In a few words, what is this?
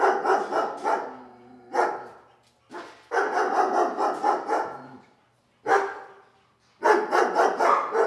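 dog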